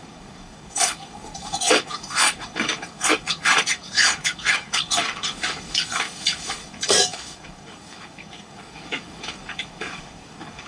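A Weimaraner chewing a piece of fried bacon: a quick run of short crunches starting about a second in, ending with one sharper snap, then only a few faint chews.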